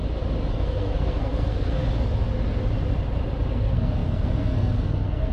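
Harley-Davidson motorcycle's V-twin engine running steadily.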